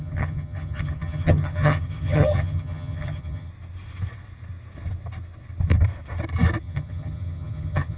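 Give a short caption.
Water sloshing around a surfboard, heard through a board-mounted action camera, with a constant low rumble of wind and water buffeting the microphone and irregular louder splashes.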